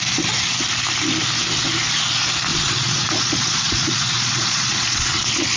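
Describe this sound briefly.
Chopped meat sizzling as it fries in a metal wok, a steady hiss, with two knocks of stirring.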